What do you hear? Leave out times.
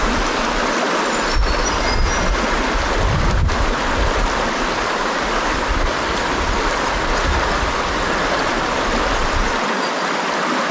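Shallow river rushing steadily over rocks and gravel riffles.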